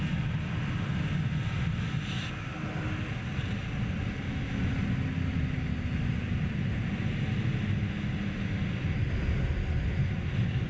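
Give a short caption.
Honda CBR600RR's inline-four engine running at riding speed under heavy wind noise.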